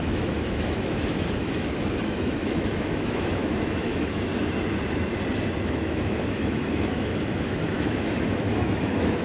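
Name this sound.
freight train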